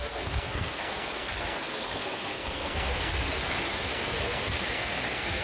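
Water cascading down a rocky, multi-tiered waterfall and stream, a steady rush.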